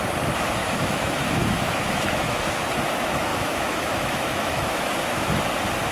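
Fast-flowing mountain stream rushing between snow banks: a steady, loud rush of water.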